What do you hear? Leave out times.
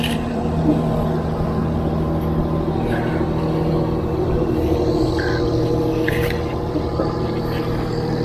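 A boat engine running with a steady drone.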